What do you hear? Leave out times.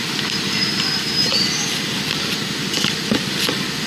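Suzuki Samurai crawling slowly down a rutted dirt trail, its engine running low and steady, with scattered sharp cracks and crackles of the tyres rolling over dirt and rocks.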